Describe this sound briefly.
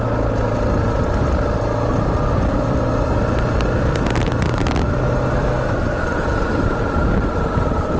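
Suzuki DR dual-sport motorcycle engine running steadily while riding along a dirt road.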